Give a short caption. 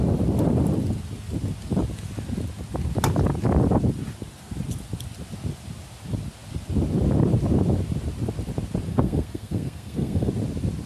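Gusty wind buffeting the microphone in loud, uneven surges.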